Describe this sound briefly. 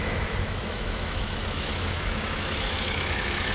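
Fishing-harbour ambience: a steady low rumble of engines.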